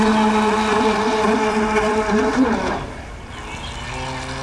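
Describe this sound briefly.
Electric drive motors of a Thunder Tiger Atlantic Motor Yacht RC boat whining under throttle. The pitch rises in steps as the throttle is opened.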